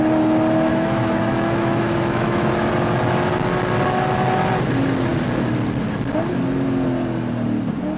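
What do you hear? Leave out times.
Race car engine heard from inside the cabin, under hard acceleration.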